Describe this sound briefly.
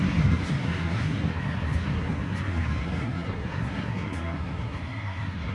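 An LVS-86K (71-86K) articulated tram running along snowy track and moving away.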